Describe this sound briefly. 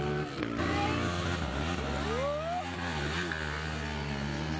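Dirt bike engine idling and being blipped, its pitch rising and falling again and again.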